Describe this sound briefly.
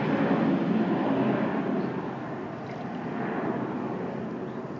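Pool water lapping and sloshing softly around a floating body.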